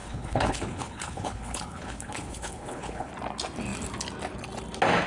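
Eating sounds: fingers working rice on brass plates and people chewing, a run of small clicks, smacks and scrapes. One louder short noise comes about four and a half seconds in.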